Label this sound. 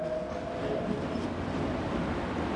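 man's voice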